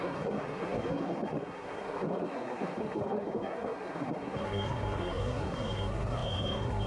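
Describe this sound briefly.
Heavy construction machinery at work across a large site: engines running with scattered knocks and clanks in the first part.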